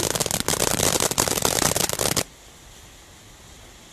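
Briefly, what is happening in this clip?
Firework fountain spraying sparks with a dense, continuous crackle.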